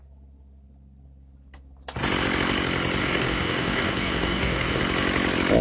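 Makita DCS6421 64 cc two-stroke chainsaw idling quietly, then opened up to full throttle about one and a half seconds in and held steady at high revs.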